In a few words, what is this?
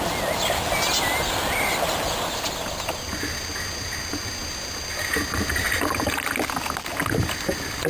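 water splashing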